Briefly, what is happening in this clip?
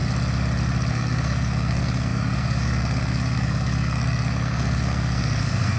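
Yak-52's nine-cylinder Vedeneyev M-14P radial engine idling on the ground with the propeller turning.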